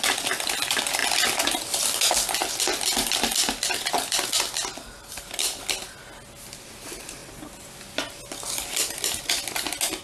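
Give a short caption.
Hand whisk beating thick chocolate brownie batter in a mixing bowl, its wires clicking and scraping against the bowl in quick strokes.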